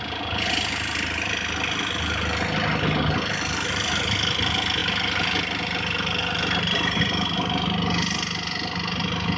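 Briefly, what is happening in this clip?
Auto-rickshaw (tempo) engine running steadily while under way, heard from inside the open passenger cabin along with road noise.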